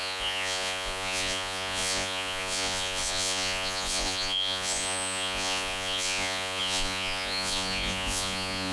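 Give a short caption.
Outdoor nature ambience: many small birds chirping and calling in quick, short notes over a steady background hiss.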